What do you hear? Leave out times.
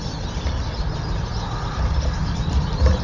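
Small finches pecking and hopping on a wooden bird feeder, with scattered sharp clicks and taps and faint high chirps, over a steady low rumble.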